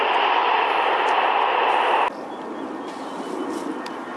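Jet engines of an Airbus A321 running loud on its landing rollout, cut off abruptly a little over two seconds in. A quieter, lower jet-engine rumble with a faint whine follows from an Airbus A320-family airliner on final approach.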